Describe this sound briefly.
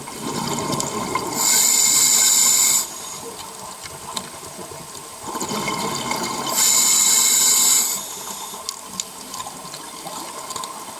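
Scuba diver breathing through a regulator.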